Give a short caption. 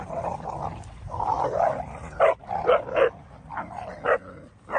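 Three-month-old Dogo Argentino puppies play-fighting, growling and barking in quick short bursts as they wrestle for dominance.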